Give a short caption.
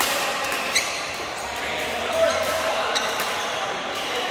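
Badminton rackets hitting shuttlecocks on several courts at once: an irregular run of sharp pops, with players' voices in the background, echoing in a large hall.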